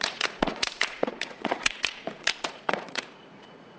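Step-dance routine: a fast run of sharp hand claps, body slaps and foot stomps, about six or seven a second, stopping about three seconds in.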